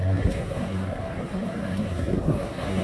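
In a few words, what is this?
combine harvester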